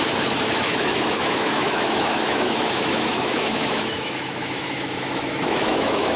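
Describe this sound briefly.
Hot-water pressure washer spraying steadily into a car's engine bay, the jet striking the engine parts.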